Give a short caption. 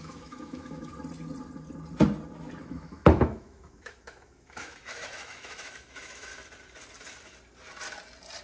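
Kitchen tap running water into a glass bowl of raw goat meat in the sink as the meat is rinsed. Several sharp knocks are heard.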